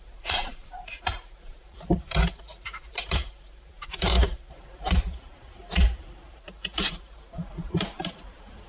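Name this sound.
stitch cutting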